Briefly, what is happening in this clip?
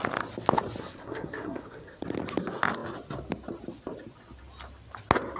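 Irregular light scrapes and knocks on a wooden board.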